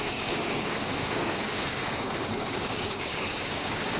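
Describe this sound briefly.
Angle grinder cutting steel on a dump truck's tailgate, a loud, unbroken grinding with a high whine running through it.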